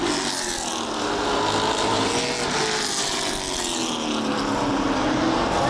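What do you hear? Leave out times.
Several stock car engines racing around a short oval track. Their notes overlap and rise and fall as the cars accelerate and back off through the turns.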